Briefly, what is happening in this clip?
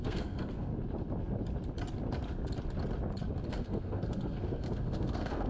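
Wiegand alpine coaster sled running down its twin steel tube rails: a loud, steady rolling rumble with frequent clicks and rattles from the wheels and sled.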